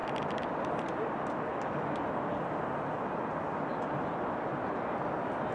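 Steady rushing outdoor noise across an open sports field, with a few faint clicks in the first second.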